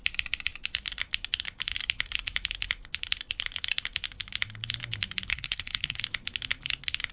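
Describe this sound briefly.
Continuous fast typing on a Portal mechanical keyboard with Krytox 205g0-lubed Zakus switches on a full FR4 plate and GMK keycaps: a dense, unbroken stream of key clacks.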